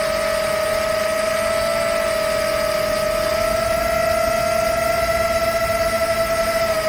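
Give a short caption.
Rekon 5 six-cell long-range FPV quadcopter's motors and propellers whining steadily in cruise, heard from the camera mounted on board, with wind rush.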